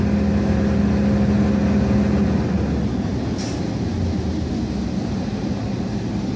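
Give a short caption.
KiHa 001 diesel railcar in motion: its engine drones steadily.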